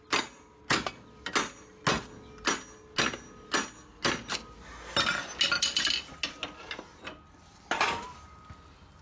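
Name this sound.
hammer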